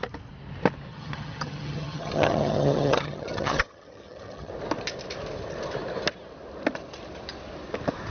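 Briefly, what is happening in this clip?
Skateboard rolling over paving stones and concrete: a steady rolling rumble of the wheels broken by sharp clacks and knocks of the board.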